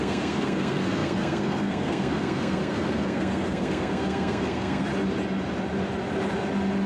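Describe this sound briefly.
Freight train cars rolling past close by at a steady speed: continuous rumble and clatter of steel wheels on rail, with a steady low hum underneath.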